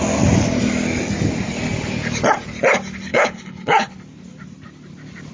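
A dog barks four times in quick succession, about half a second apart, about two seconds in. A low, uneven rumble comes before the barks.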